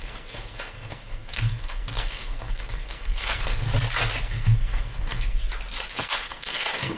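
Upper Deck hockey trading cards slid and flipped through by hand: a run of short papery swishes and scrapes, with crinkling.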